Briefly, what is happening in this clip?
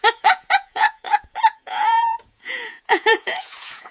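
A woman giggling.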